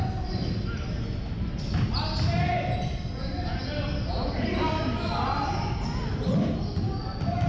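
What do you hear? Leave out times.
Basketball being dribbled on a hardwood gym floor during play, with players' and spectators' voices echoing in the large hall.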